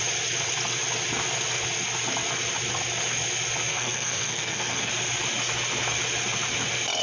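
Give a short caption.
Broth with ham and carrots coming to a boil in a granite-coated pot on the stove, a steady simmering hiss.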